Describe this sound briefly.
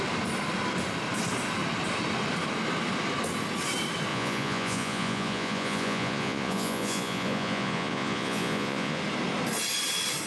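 Passenger coaches of a long train rolling past, wheels rumbling and clicking over the track.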